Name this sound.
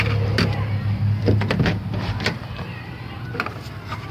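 handling noise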